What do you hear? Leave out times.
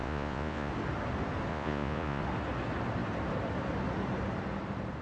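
City-centre street ambience: a steady wash of road traffic noise.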